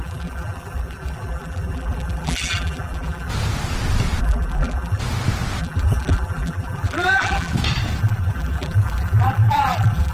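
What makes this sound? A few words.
players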